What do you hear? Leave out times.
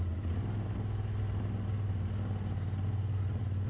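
Polaris RZR Turbo side-by-side's turbocharged engine running along a trail, heard from inside the cab, its engine note shifting up and down a few times as the throttle changes.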